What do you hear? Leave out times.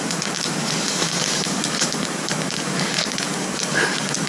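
Small wood campfire crackling, with frequent irregular sharp pops and snaps over a steady hiss.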